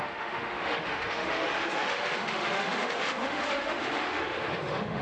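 Hawker Hunter single-engine jet flying past, a loud steady jet noise with a sweeping, phasing sound that bends down and back up, growing a little louder toward the end.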